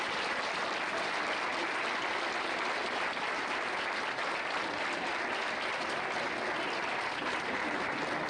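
Crowd applauding, a steady dense clapping that eases off near the end.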